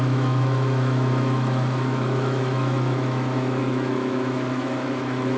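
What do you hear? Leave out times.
Detroit Diesel 8V71 two-stroke V8 diesel in an MCI coach, running straight piped with no muffler under highway load, heard from the driver's seat.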